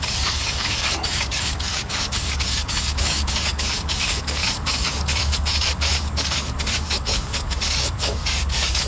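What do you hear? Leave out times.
Aerosol spray-paint can spraying: a steady hiss.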